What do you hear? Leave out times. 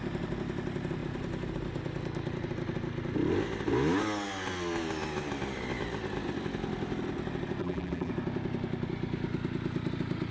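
Honda NSR50's small two-stroke single-cylinder engine idling, blipped with the throttle several times.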